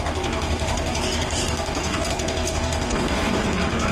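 An engine running steadily with a fast, even throb, and a low thump about three seconds in.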